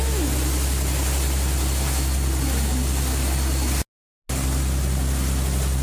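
Ferry engine running with a steady low drone over the rushing, churning water of the propeller wake. The sound cuts out completely for about half a second around four seconds in.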